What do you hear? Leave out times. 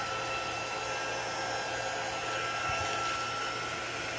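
Small handheld craft heat tool blowing steadily with a faint whine, drying fresh chalk paint on wooden beads.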